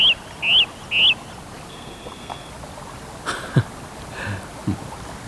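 A bird calling: a run of short, evenly spaced chirps, about two a second, that stops about a second in. After that only a few faint, brief sounds over a quiet outdoor background.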